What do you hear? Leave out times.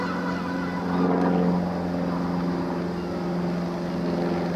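Class 47 diesel locomotive's Sulzer V12 engine running with a steady low drone as the locomotive moves slowly at the rear of the train.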